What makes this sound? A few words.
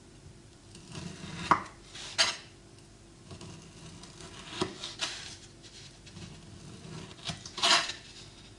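kitchen knife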